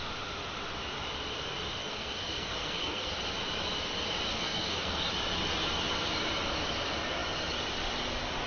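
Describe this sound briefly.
South Western Railway electric multiple unit pulling out of the station, its traction motors giving a high whine that shifts in pitch as it gathers speed over the run of the wheels on the rails.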